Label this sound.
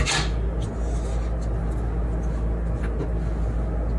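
scissors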